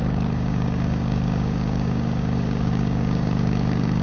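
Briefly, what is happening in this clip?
Harley-Davidson V-twin motorcycle engine idling steadily, its low pulsing note holding an even pitch throughout.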